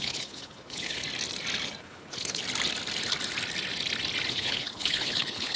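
Coconut oil poured in a thin stream from a steel bowl into a wide iron frying pan, trickling and splashing as it spreads over the pan. The pour comes in stretches, with a short break about one and a half seconds in.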